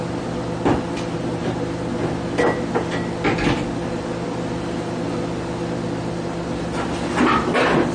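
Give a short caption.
Kitchen handling noise over a steady low hum.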